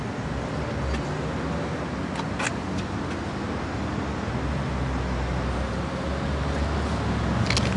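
Steady low rumble of motor vehicles, with a few faint clicks a little under two and a half seconds in and a couple near the end.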